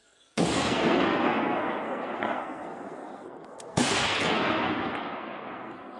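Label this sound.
rifle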